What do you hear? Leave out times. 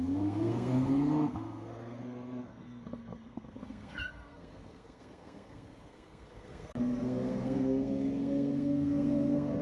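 Supercar engines.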